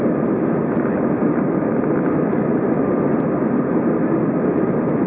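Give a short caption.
Steady cabin noise of an Airbus A320 climbing after takeoff, heard inside the cabin by a window over the wing: a deep, even rush of engine noise and airflow at climb power, with faint steady whining tones above it.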